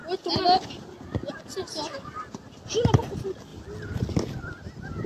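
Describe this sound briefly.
Children calling and shouting during a football game, with a few sharp thuds of the ball being kicked.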